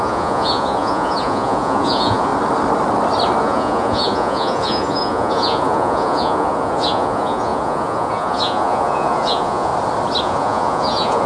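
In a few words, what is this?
nestling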